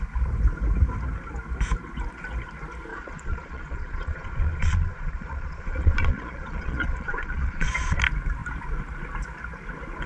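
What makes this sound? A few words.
scuba bubbles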